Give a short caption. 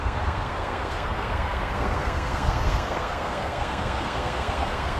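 Steady rushing of flowing stream water, with a low, uneven rumble underneath.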